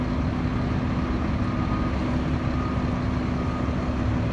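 A heavy diesel engine running steadily at an even pitch, with a constant low hum.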